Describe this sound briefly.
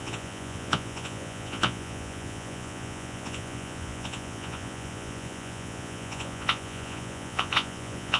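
Computer keyboard keys and mouse buttons clicking, irregular and sparse, some in quick clusters of two or three, over faint background hiss.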